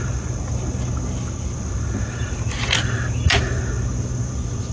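Crickets chirping steadily over a low steady hum, with a brief rustle and then one sharp click about three and a half seconds in.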